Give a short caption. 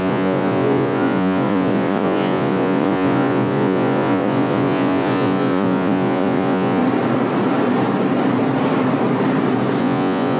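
R142 subway train pulling out of an underground station: its motors and steel wheels run loud as it speeds past, with some wheel squeal and clickety-clack over the rails.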